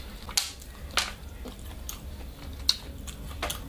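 A person chewing food close to the microphone, with about four sharp wet mouth smacks spread through the chewing.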